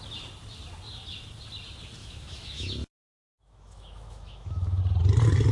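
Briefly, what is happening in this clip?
Musk ox giving deep, low grunting bellows.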